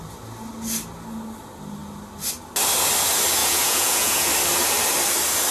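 A handheld hair dryer switches on abruptly about halfway through and runs with a steady, even rushing hiss. Before it there are only a couple of brief soft rustles.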